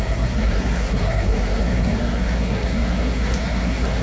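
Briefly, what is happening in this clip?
A steady, loud whir of an electric blower motor and rushing air over a low hum, unchanging throughout.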